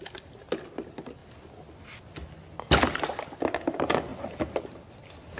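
Light plastic clicks and knocks as the yellow gates of an AquaPlay toy water lock are lifted out and slotted back into place, with the loudest knock about two and a half seconds in and a quick run of smaller ones after it.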